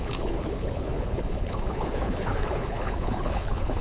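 Shallow seawater trickling and lapping among wet rocks and weed, with a few faint clicks.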